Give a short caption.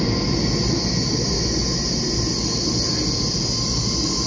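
Taiwan Railway EMU3000 electric multiple-unit train running alongside an underground platform, a steady rumble of wheels on rail.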